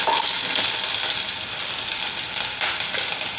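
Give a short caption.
Chopped green chillies sizzling in hot oil with mustard seeds and cumin in a nonstick pan, the tempering step of an Indian dish.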